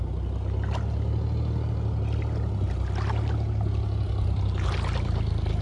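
Shallow floodwater sloshing and splashing around a wader's legs as a weighted cast net is lifted and moved through it, with several short splashes. A steady low rumble runs underneath.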